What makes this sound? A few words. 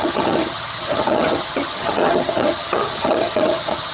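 hairbrush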